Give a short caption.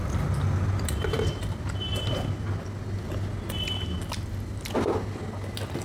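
Crispy fried puris being torn apart by hand and chewed close to the microphone: scattered crackles, crunches and wet mouth clicks at irregular moments. A low steady hum runs underneath.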